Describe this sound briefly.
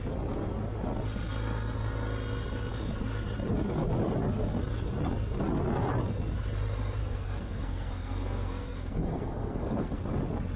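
Motorcycle on the move, heard from the bike: the BMW R 1250 GS Adventure's boxer twin droning steadily under wind and road noise, with a dozen or so short louder swells.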